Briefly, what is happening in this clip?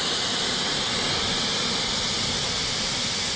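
LMS Black 5 steam locomotive 44871 letting off steam.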